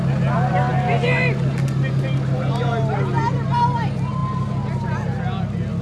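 Pickup truck engine running steadily at low speed as it tows a parade float past, easing off slightly near the end, under overlapping voices of people talking and calling out.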